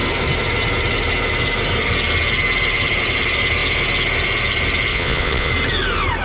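A small electric motor winding in line, whining at a steady high pitch over the low rumble of a boat engine, then spinning down with a quickly falling pitch and stopping about six seconds in.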